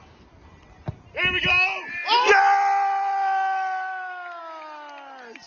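A free kick is struck with a single thud, and the ball goes in. A man's excited shouts then rise into one long, held celebratory yell that slowly falls in pitch and fades as a goal is scored.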